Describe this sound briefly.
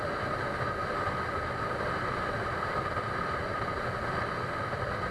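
A motor running steadily at an even speed: a constant rumble with a steady hum, without change throughout.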